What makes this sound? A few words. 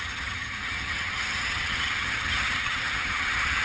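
skiing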